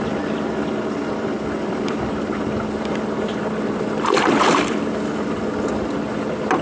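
A hooked snook splashing at the surface beside the boat as it is grabbed by hand, with a short loud burst of splashing about four seconds in. A single sharp knock follows near the end, over a steady low hum.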